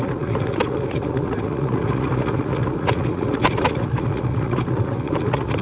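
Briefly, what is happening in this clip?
Steady rumble and rattle of a bike riding along a lane, with many short sharp clicks throughout.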